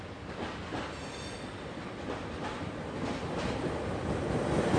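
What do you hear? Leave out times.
Koleje Dolnośląskie multiple-unit passenger train approaching and passing close by, with wheel clatter on the rails.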